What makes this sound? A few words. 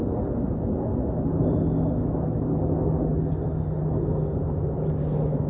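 rumble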